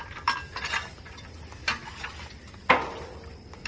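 Hand winch on a boat lift crane being cranked, its ratchet clicking about every half second, then one louder metallic clank with a short ring about three seconds in.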